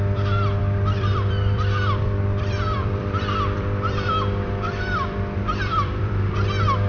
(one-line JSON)
{"title": "E-on coal burning powerstation, Maasvlakte - Transformers at E-ON power station", "date": "2011-07-24 11:51:00", "description": "Telinga Parabolic microphone recording of electricity transformers.\nRecording made for the film \"Hoe luidt het land\" by Stella van Voorst van Beest.", "latitude": "51.96", "longitude": "4.02", "altitude": "2", "timezone": "Europe/Amsterdam"}